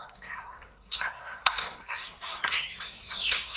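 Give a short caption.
Close-up eating sounds: wet chewing and lip-smacking with many small sharp clicks, and fingers squishing rice and curry against steel plates.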